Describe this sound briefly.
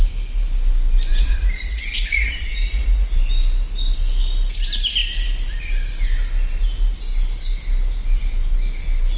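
Many small birds chirping in quick, short, overlapping chirps throughout, over a steady low hum.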